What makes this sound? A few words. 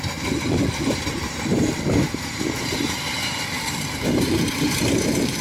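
combine harvester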